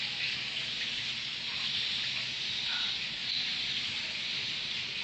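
A steady high-pitched hiss of outdoor ambience, with a few faint short chirps about halfway through and near the end.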